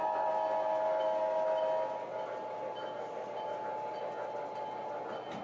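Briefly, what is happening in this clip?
Sound systems of MTH Premier O-scale model locomotives.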